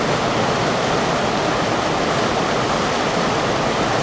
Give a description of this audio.
stream, small waterfall, Zoom H2n MS+ XY